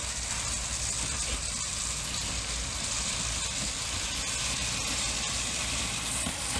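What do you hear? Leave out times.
Narrow-gauge miniature park train running along its track: a steady rumble.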